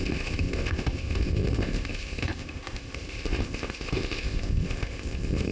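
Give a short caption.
Wind buffeting and trail rumble on a helmet- or bike-mounted action camera's microphone as a downhill mountain bike descends a rough dirt and rock trail, with scattered sharp clacks and rattles from the bike hitting rocks and roots.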